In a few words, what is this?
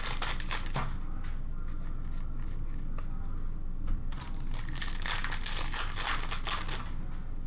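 card pack wrapper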